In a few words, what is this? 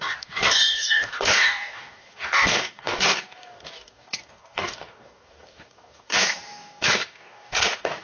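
pistol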